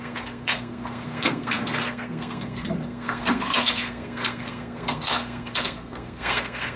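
Curtain carrier hooks and their short chains clinking and rattling as the nickel-plated grommets of a blackout curtain are hooked onto the wheeled track carriers one by one, with fabric handling. Irregular clicks come every half second or so, the loudest about five seconds in.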